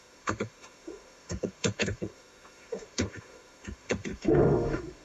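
Computer keyboard keystrokes: a dozen or so separate clicks at an uneven typing pace. About four and a half seconds in there is a louder, short rush of noise lasting about half a second.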